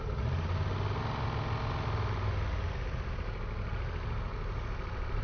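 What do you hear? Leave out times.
A vehicle engine running under way, over a steady rumble and haze of road noise.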